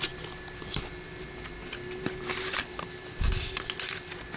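Cardboard box being opened and handled by hand: scattered clicks and taps of the cardboard, a low thump about three and a half seconds in, then a run of crackling from the plastic bag packed inside.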